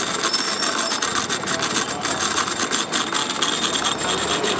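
Cotton candy machine running, its spinner head whirling in the pan while spinning out sugar floss, with a steady mechanical noise.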